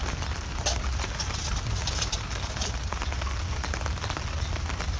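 Light clicks and knocks of small metal cookware being handled and set in place, with one sharper click about a second in, over a steady high hiss.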